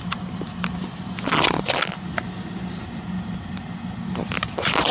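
Rustling and crackling from a hand rubbing a cat's fur against a crocheted blanket close to the phone microphone: scattered clicks, a short flurry about one and a half to two seconds in, and a louder run of crackles near the end, over a faint steady low hum.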